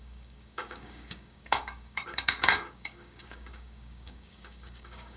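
Light metallic clinks and taps from soldering tools being handled and set down on a workbench, a quick cluster of them in the first half, then only a low steady background.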